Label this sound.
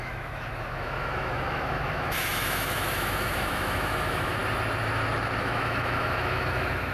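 locomotive engine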